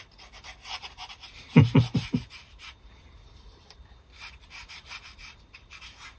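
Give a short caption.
Fingertip rubbing paint onto a laser-cut MDF piece.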